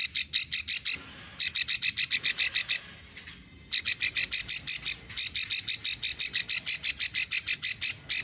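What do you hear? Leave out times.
Female plain prinia (prenjak sawah) giving its long rattling 'ngekrek' call: a rapid, even run of sharp high clicks, broken several times by brief pauses.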